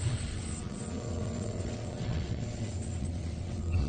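Low, steady rumbling drone of the documentary's underscore, with sustained tones held throughout.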